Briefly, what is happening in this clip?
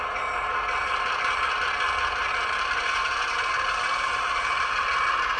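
ESU LokSound sound decoder's diesel engine sound for an HO scale MP15AC switcher, played through the model's small speaker. It runs steadily and builds slowly as the locomotive starts to pull away.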